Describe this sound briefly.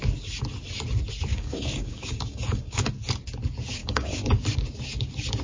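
Hand screwdriver turning out small screws from a cordless driver's metal gear housing: scraping, soft clicks and irregular knocks as the tool is handled on a workbench.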